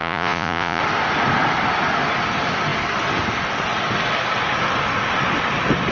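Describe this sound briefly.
Wind rushing over the microphone of an action camera on a road bike ridden in gusty wind, mixed with tyre and road noise.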